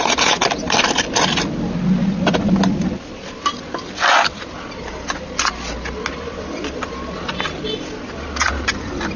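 Metal spoon working and smoothing wet paste in a plastic mold: scattered clicks and soft wet scrapes, with one louder scrape about four seconds in.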